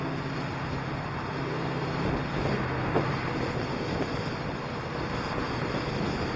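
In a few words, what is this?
car engine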